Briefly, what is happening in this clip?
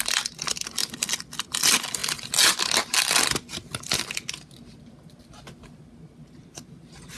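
Foil wrapper of a Pokémon trading card booster pack being torn open by hand.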